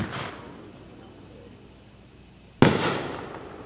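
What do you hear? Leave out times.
Magnus Fireworks 'Lucky One' 9-shot cake firing single shells.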